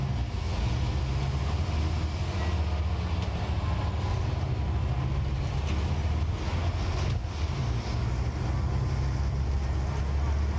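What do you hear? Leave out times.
Scania N94UD OmniDekka double-decker bus running under way, heard from the upper deck: a loud, steady low diesel rumble.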